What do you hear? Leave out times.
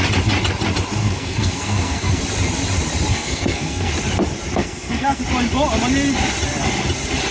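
Foden steam wagon running on the road: a fast, even exhaust beat over a steady low rumble and hiss.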